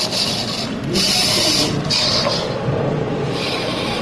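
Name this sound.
rubbing noise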